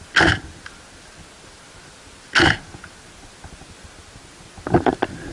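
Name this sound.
airsoft gun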